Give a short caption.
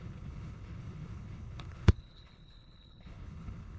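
Clicks from handling a Canon PowerShot G12's bottom battery compartment.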